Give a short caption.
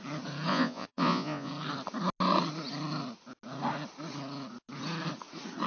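Border Collie x Belgian Malinois puppies growling in play as they bite and tug at a person's shoe and jeans leg, with a string of repeated low growls.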